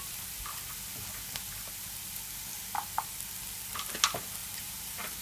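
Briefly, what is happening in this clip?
Diced vegetables (onion, carrot, beans, peas and bell pepper) sizzling in a little oil in a frying pan: a steady hiss with a few short sharp clicks.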